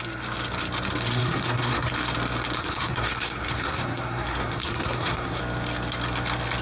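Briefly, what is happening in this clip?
Aquarium air pump humming steadily, with a constant patter of air bubbles from the sponge filter and bubble wand breaking at the water surface.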